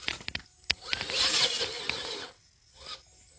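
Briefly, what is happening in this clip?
A 1/10-scale RC rock crawler's electric motor and geartrain whine in bursts of throttle as it climbs, with the tires scrabbling over rock.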